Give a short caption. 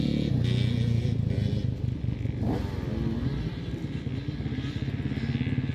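Several motocross bikes' engines running on a dirt track, the pitch rising and falling as riders open and close the throttle.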